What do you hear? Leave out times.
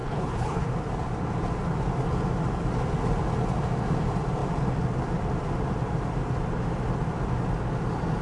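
Steady road and engine noise inside a moving car's cabin.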